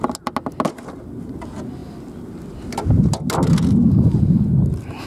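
Clear plastic clamshell food pack being opened by hand: a quick run of sharp plastic snaps and crackles as the lid tabs pop, a few more snaps about three seconds in, then a low rumbling noise for about two seconds.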